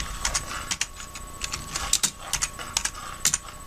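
Typing on a computer keyboard: an irregular run of key clicks as a search phrase is typed in.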